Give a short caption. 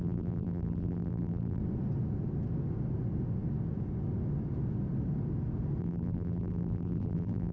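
Steady low cabin noise of a Boeing 787-9 Dreamliner in flight, heard inside the cabin: the even rush of its engines and the airflow over the fuselage.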